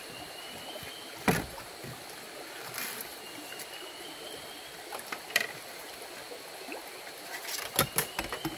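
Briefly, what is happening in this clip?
Stream water running steadily. A few sharp knocks and clicks come through it.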